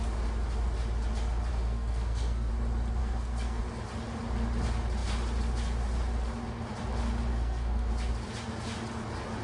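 Alexander Dennis Enviro500 MMC double-decker bus under way, heard from inside the bus: a steady low engine and drivetrain rumble with a hum over it. The rumble dips briefly about four seconds and about seven seconds in and eases off near the end, with a few short rattles along the way.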